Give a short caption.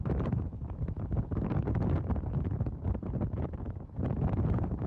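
Wind buffeting the microphone of a speeding motorbike, with the bike's engine running under it.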